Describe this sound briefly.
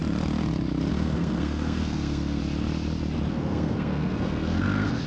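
ATV engine running under throttle as the quad climbs a sand dune.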